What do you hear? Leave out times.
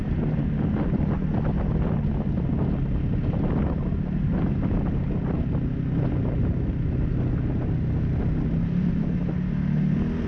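2015 Polaris Ace 570 SP's single-cylinder engine running under way, its pitch wavering.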